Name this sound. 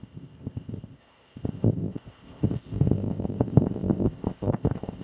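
wind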